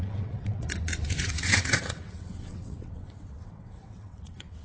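Velcro closure on the front of a cardboard box being pulled apart, a short rasping rip about two seconds in, among small clicks and rustles as the box lid is opened. A low steady hum lies underneath.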